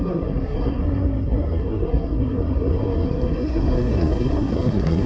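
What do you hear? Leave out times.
Angara-A5 rocket's engines at ignition and liftoff.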